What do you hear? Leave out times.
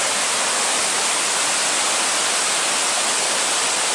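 Two small waterfalls cascading over boulders into a rocky mountain stream: a steady, unbroken rush of falling and splashing water.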